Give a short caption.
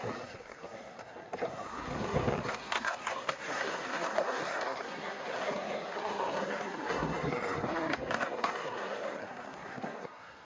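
Skateboard wheels rolling on concrete and asphalt, with sharp clacks of boards popping and landing.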